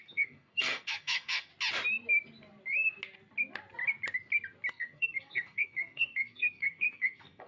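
Female cucak ijo (green leafbird) calling: about five harsh, raspy notes in quick succession about half a second in, then a long run of short, quick chirps at about four a second, with one more harsh note near the end.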